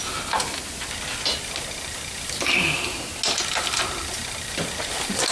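A ratchet wrench clicking slowly and unevenly as it works a transfer case mounting bolt, a few separate clicks with pauses between.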